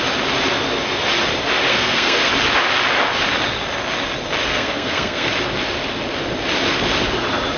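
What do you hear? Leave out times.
Storm wind and driving rain, a steady rushing noise that surges louder in gusts.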